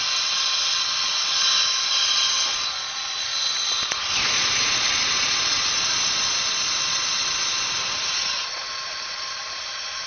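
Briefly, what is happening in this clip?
Face mill cutting across the metal base of a dividing-head tailstock on a vertical knee mill: a steady, squealing machining whine with high ringing tones.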